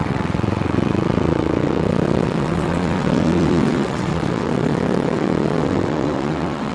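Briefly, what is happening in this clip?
Street traffic: a steady hum of passing vehicles.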